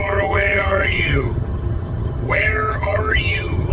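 A voice making two long, drawn-out sounds with slowly sliding pitch, like musing or humming, over the steady low drone of an idling truck engine.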